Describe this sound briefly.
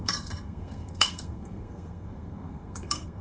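A metal spoon clinking against a small glass bowl of beaten egg: about half a dozen sharp, separate clinks.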